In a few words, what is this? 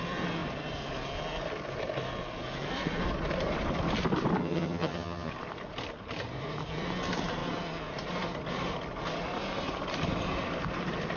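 electric dirt bike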